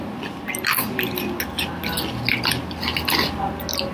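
Lay's potato chips crunching as they are chewed, in quiet, irregular crackles, with another chip bitten near the end.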